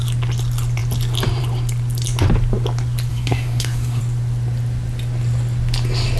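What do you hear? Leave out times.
Close-up mouth sounds of a person chewing a mouthful of wrap: small wet smacks and clicks, over a steady low hum.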